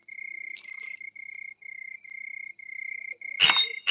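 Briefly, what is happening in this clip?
Crickets chirping.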